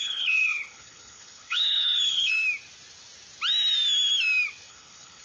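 Northern goshawk nestling giving three drawn-out, whistled begging calls, each about a second long. Each call holds a high note and then slurs down in pitch at the end, over faint steady hiss.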